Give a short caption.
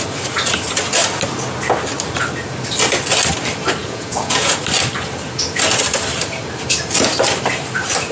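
A kitchen knife slicing a red chilli on a plastic cutting board. Irregular taps sound as the blade comes down on the board, a few of them louder.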